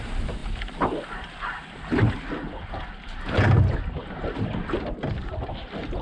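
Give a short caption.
Small waves lapping and splashing with wind buffeting the microphone.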